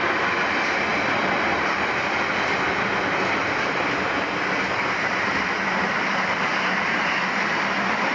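Container freight train's loaded flat wagons rolling past close by: a steady, unbroken rumble and rush of steel wheels on rail.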